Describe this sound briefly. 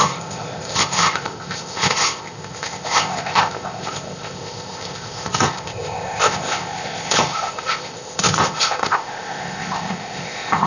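Kitchen knife cutting a cabbage leaf on a wooden cutting board: a run of irregular knocks of the blade on the board, some louder than others, with a faint steady hum beneath.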